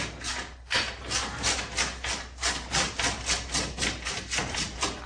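Half-inch hand ratchet clicking in a quick even rhythm, about four or five clicks a second, with one sharper click about a second in, as a stiff brake caliper bolt held with thread locker is worked loose.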